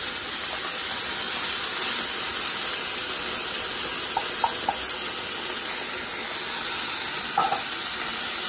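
Chicken pieces sizzling in olive oil in a frying pan while canned kidney beans are tipped in. A few brief clinks come about halfway, three close together, and another near the end.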